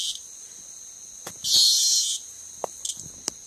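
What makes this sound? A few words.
cicada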